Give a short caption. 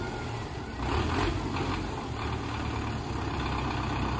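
Belarus tractor's diesel engine running steadily at low speed while it hauls a heavily loaded mud trolley.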